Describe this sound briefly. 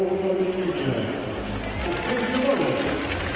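Stadium crowd ambience with long, drawn-out voiced calls that rise and fall, several in a row, carrying through the stands.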